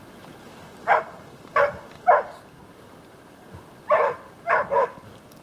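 Pig-hunting dog barking at a caught boar: about seven short, sharp barks in three quick bursts.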